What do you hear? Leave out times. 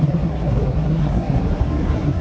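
2003 BMW M3's inline-six engine heard from inside the cabin on track, its pitch climbing under acceleration and falling back as the car slows for corners, several times over. Steady road and wind noise runs underneath.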